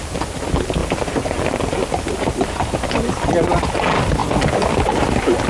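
Hoofbeats of several ridden horses on a wet dirt track: a quick, uneven patter of hoof strikes.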